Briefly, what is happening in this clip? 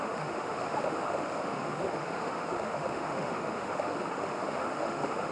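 A small, shallow mountain stream running over limestone rocks and stones: a steady rushing and burbling of water.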